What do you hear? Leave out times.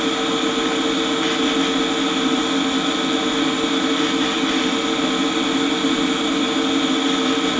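TIG welding setup running while titanium plate is welded: a steady electrical hum with a hiss that holds even throughout.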